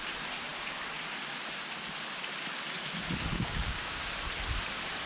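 Heavy hurricane rain pouring down steadily, with water streaming off a roof edge onto wet pavement. Irregular low rumbles join in from about three seconds in.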